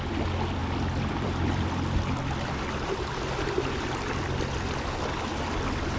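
Water rushing and splashing in the wake of a fishing kayak under way on its electric motor, over a steady low hum from the motor.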